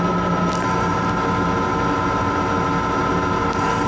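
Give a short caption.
Steady running drone inside the restroom of a Long Island Rail Road M7 electric railcar, with several steady whining tones from the car's equipment.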